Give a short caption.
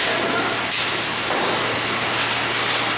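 Steady hiss of background noise in a factory assembly room, with a few faint clicks as small parts are handled at the bench.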